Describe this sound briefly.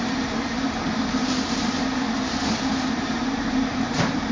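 Electric kettle heating water.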